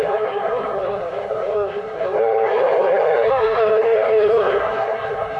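Chime whistle of an R class Hudson steam locomotive sounding two long blasts. The first ends about two seconds in, and a louder second blast stops shortly before the end, leaving the train's fading rumble.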